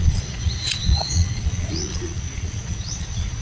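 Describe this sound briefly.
A macaque chewing mouthfuls of ripe mango.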